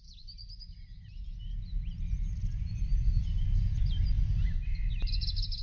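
Birds chirping and calling over a loud, steady low rumble. The ambience swells over the first few seconds and fades out at the end.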